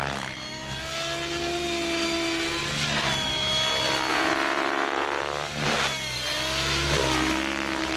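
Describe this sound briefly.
Gaui X7 electric RC helicopter flying hard manoeuvres: its rotor blades and motor give a whine that sweeps up and down in pitch again and again.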